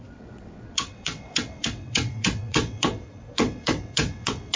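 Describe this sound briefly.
Small hammer tapping on the metal top of a wooden awl handle held in a vise, driving the old drill-bit blade into the handle.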